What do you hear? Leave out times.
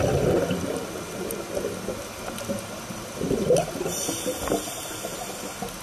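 A scuba diver breathing through a regulator underwater.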